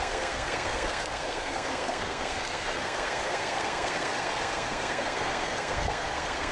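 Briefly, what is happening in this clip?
Steady rush of a flowing river, as an even wash of water noise.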